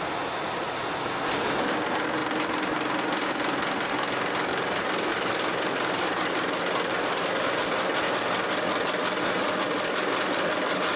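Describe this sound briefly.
SXA55 CNC H-beam bevelling machine cutting a bevel along the edge of a steel beam.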